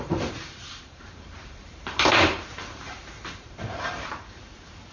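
One short, loud scraping knock about two seconds in, against a quiet small-room background.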